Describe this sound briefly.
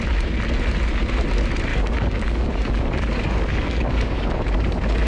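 Wind buffeting the camera's microphone as a mountain bike rolls down a rocky dirt trail, with a steady deep rumble, tyres crunching over loose gravel and a few knocks from the bike.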